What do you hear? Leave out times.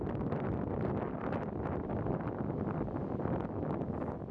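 Strong wind buffeting the camera microphone.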